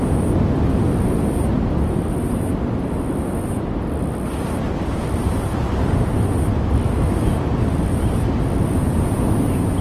八瑤灣 Bayao bay, Manzhou Township - On the coast
On the coast, wind, Sound of the waves, birds sound
Zoom H2n MS+XY
Pingtung County, Taiwan, 23 April 2018, ~11:00